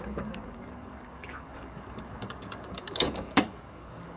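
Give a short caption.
Cessna Citation X airstair cabin door being opened by hand.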